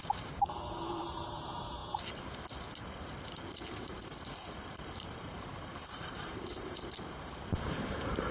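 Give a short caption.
Gloved fingers handling a small soil-caked enamel badge close to the microphone: irregular rustling, scratching and light crackling.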